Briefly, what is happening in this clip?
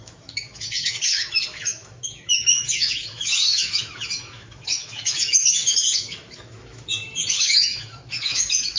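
A flock of caged lovebirds chattering and squawking, a dense, high-pitched shrill calling that comes in bursts with brief gaps.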